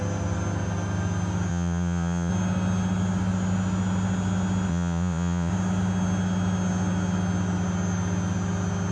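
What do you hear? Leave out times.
Miele W2573 front-loading washing machine in its first intermediate spin: steady motor hum with a faint high whine from the spinning drum.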